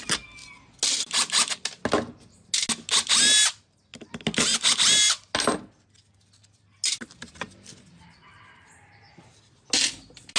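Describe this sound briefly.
A wrench and rusty metal saw parts clink and rattle as they are worked loose.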